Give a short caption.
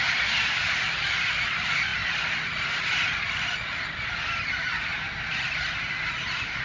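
A flock of a couple hundred wild parrots squawking together in a dense, continuous chorus as they fly overhead, fading gradually as the flock moves off.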